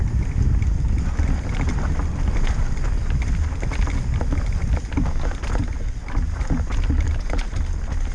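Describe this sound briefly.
Mountain bike descending a rocky, rooty trail, heard from a helmet-mounted camera: a steady heavy wind rumble on the microphone under constant rattling and knocking as the tyres and bike hit rocks and roots.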